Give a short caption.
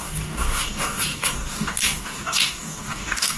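Close-up chewing of a mouthful of chicken kottu roti, mouth closed, made of irregular soft crunches and clicks.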